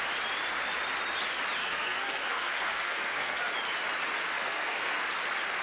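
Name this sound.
audience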